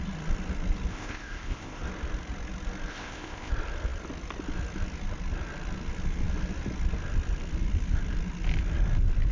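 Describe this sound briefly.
Hardtail mountain bike being ridden along a dirt trail: tyres rolling on the ground with a low rumble, and small rattles and clicks from the bike over bumps.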